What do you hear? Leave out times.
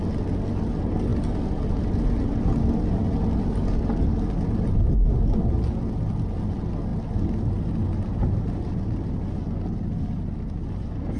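Steady road noise inside a moving car's cabin on a wet road in the rain: a low rumble of tyres and engine.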